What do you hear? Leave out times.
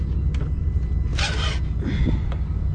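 Steady low rumble of an idling engine.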